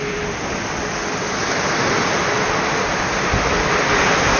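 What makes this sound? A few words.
ocean waves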